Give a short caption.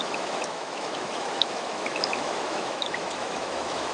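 Shallow mountain stream flowing over stones.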